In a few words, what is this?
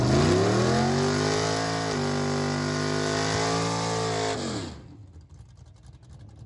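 car engine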